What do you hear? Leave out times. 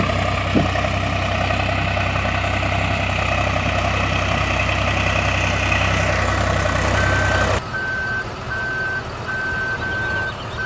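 Truck engine idling with a steady low hum.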